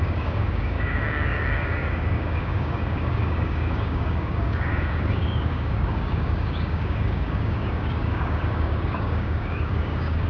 Pocinho, Vila Nova de Foz Côa, Portugal Mapa Sonoro do Rio Douro. Douro River Sound Map
Vila Nova de Foz Côa, Portugal, 21 February 2014, ~17:00